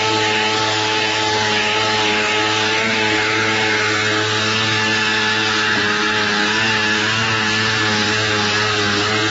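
Handheld round-pad orbital sander running steadily against a long metal tube. It makes a continuous motor hum under a loud, even hiss.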